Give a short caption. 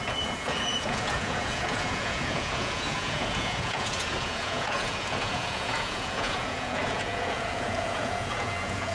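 Pacific Electric red car No. 418 rolling slowly past on the track, its wheels clicking over rail joints at irregular intervals.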